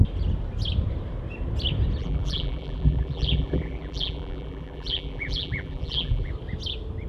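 A bird chirping over and over, one short sharp chirp roughly every three-quarters of a second, with fainter, lower chirps in between.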